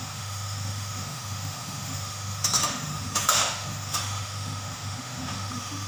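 A steady low hum with a few short metallic clinks against the stainless steel cooking pot, about two and a half and three and a half seconds in.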